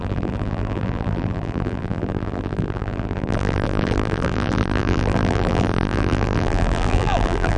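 Several helicopters hovering, their rotors chopping rapidly; muffled at first, then much louder from about three seconds in.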